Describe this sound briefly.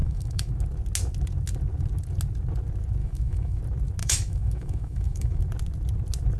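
Wood fire crackling: irregular sharp pops and snaps, some much louder than others, over a steady low rumble.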